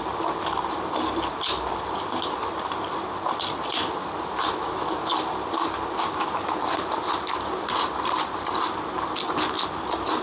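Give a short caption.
A person chewing and smacking close to the microphone while eating by hand: many short mouth clicks in irregular runs.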